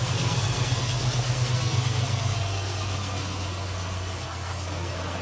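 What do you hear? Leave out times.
Cadillac CTS-V's supercharged V8 running at a low, steady idle while the car creeps around at walking pace.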